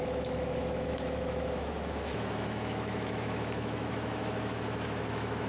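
Compact excavator's engine running steadily, with a higher whine that fades out about two seconds in as the engine note shifts.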